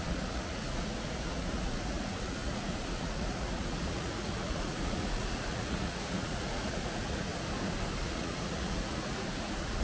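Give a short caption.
Fast mountain stream rushing over boulders and a small waterfall: a steady, even rush of water.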